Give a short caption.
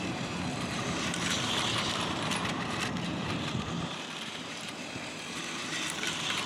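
Battery-powered Plarail toy train whirring along plastic track.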